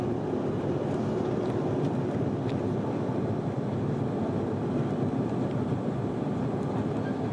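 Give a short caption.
Cabin noise of a Bombardier CRJ-900LR at takeoff thrust through liftoff and initial climb: a loud, steady roar from its two rear-mounted GE CF34 turbofans and the airflow.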